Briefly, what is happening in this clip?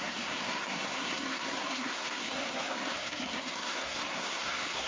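Water gushing up from a pipe outlet in the ground and splashing over hands and meat pieces being rinsed in the jet.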